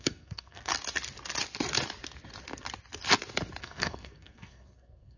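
A 2009-10 SP Authentic hockey card pack being torn open, its wrapper ripping and crinkling in a run of short sharp tears. The sounds stop about a second before the end.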